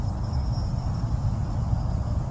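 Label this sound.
insect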